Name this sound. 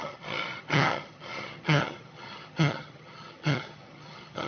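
heavy breathing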